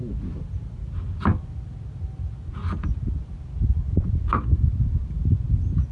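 Kitchen knife slicing through food and tapping down on a thick wooden chopping block: a few sharp, separate taps a second or more apart, the loudest about three-quarters of the way through.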